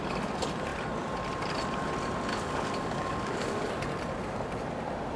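Steady rush of an urban stream's running water mixed with city traffic hum. A faint steady whine sounds for about four seconds starting about half a second in, and a few light clicks come about a second apart.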